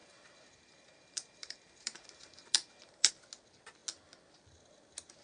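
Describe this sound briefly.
Sharp plastic clicks and taps from fingers working the cable connectors and small parts inside an opened laptop. They come in scattered bunches.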